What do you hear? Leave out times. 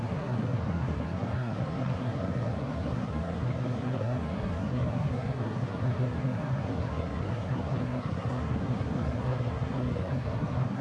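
ThyssenKrupp high-rise traction elevator heard from inside the car.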